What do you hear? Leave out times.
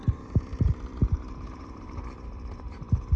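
Small engine running steadily.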